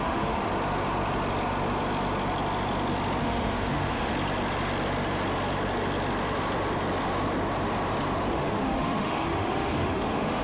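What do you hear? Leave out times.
Massey Ferguson 178 tractor's diesel engine running steadily under working load, heard close up from the tractor, mixed with the running of a trailed corn picker as it strips ears from the stalks and elevates them into its bin.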